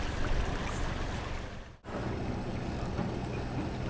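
Sailboat's diesel engine running while the boat moves under power, with wind rushing on the microphone and water noise. The sound drops out sharply about two seconds in and comes back as a steadier, quieter low engine hum.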